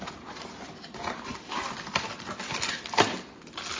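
Cardboard blaster box of trading cards being opened by hand: flaps pulled and torn, with light rustling and scattered taps, one sharper knock about three seconds in.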